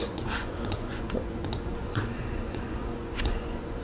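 Computer keyboard and mouse clicking: about half a dozen short, irregular clicks, the sharpest about two seconds in, over a faint steady hum.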